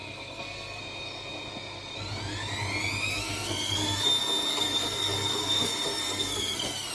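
Whirlpool washing machine on a spin cycle: a steady motor whine and low hum, then the drum motor's whine rises in pitch about two and a half seconds in, holds steady, and falls away near the end as the drum speeds up and slows again.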